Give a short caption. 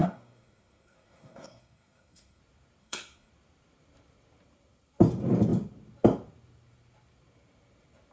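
Scrapes and knocks of baking things being handled: pastry dough pressed and scraped in a ceramic mixing bowl, a pastry board and a ceramic flour jar moved, a spoon taken into flour.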